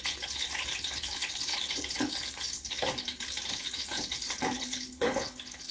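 Whole spices (cinnamon, bay leaf, cardamom, cloves) sizzling steadily in hot ghee and oil in an aluminium pot. In the second half a metal slotted spoon stirs them, knocking against the pot a few times; the loudest knock comes near the end.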